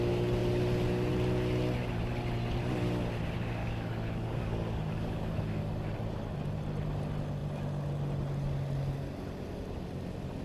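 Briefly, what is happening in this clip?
Honda CD125 single-cylinder four-stroke motorcycle engine pulling under way.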